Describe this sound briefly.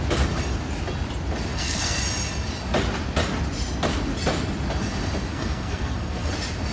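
Freight cars of a long mixed freight train rolling past: a steady low rumble of steel wheels on rail, broken several times by short high-pitched wheel squeals.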